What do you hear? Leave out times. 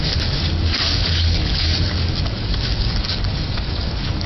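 Wild turkeys foraging in dry leaf litter: rapid crackling and rustling of feet and bills in the leaves over a steady hiss.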